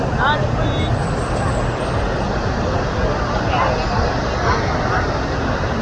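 Beach-crowd chatter: scattered voices of nearby people come and go over a steady low rumble.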